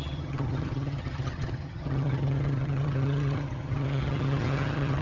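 Motorcycle engine running on the move, a steady low drone over road noise that gets a little louder about two seconds in.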